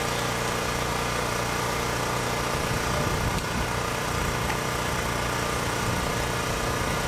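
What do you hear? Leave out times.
A steady mechanical hum like an engine running at idle, unchanging throughout.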